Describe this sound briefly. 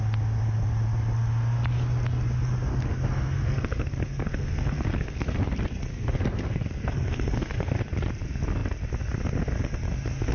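Snowmobile engine running steadily while riding along the trail.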